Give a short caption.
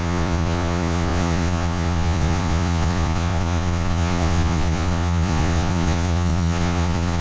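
Car cruising at highway speed, heard from inside the cabin: a steady low engine drone over tyre and road noise.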